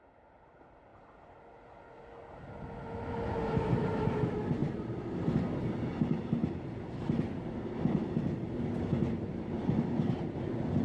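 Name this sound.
freight train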